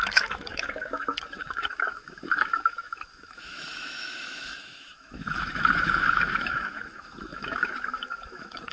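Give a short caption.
Scuba diver breathing through a regulator underwater, about four breaths: each a short hiss on the inhale.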